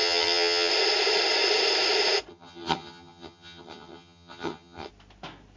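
Loud steady static hiss from the speaker of a GAF 5-inch portable black-and-white TV with no signal. It cuts off suddenly about two and a half seconds in as the set is switched. A few sharp clicks of the switch and handling follow.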